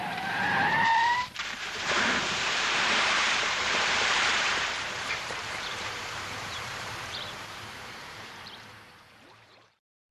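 A short tyre squeal rising in pitch, then a car plunging into water: a loud rush of water that slowly fades away.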